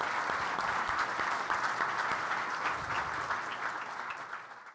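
Audience applauding, many hands clapping, fading near the end and then cutting off.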